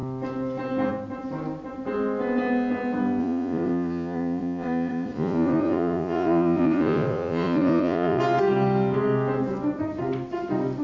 berlin, am zeughaus: zeughauskino - the city, the country & me: cinema of the german historical museum
eunice martins accompanies the silent film "lieb vaterland, magst ruhig sein" (1914) on the piano
the city, the country & me: january 30, 2014